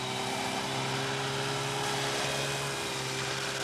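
Small fishing boat's engine running steadily with a low hum, over the wash of the sea.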